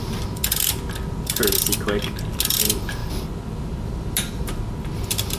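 Ratchet of a torque wrench clicking in three short bursts about a second apart, then a few single clicks, as bolts on an R53 MINI Cooper S cylinder head are tightened to about 28 N·m.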